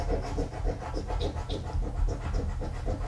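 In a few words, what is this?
lottery ticket scratching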